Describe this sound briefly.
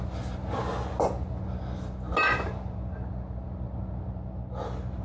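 Two kettlebells worked through repeated clean-and-jerks.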